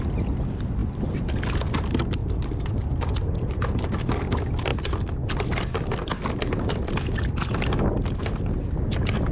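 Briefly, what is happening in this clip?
Strong wind buffeting the microphone on open water.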